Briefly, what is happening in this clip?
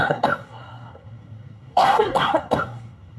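A person coughing in two short fits, each of three or four coughs.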